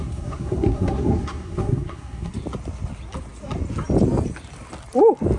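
Horses walking, their hooves clip-clopping irregularly on hard ground.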